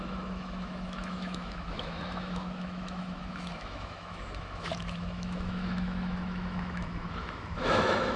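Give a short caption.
River water running and lapping close by, with a low steady hum underneath and a few small clicks and knocks.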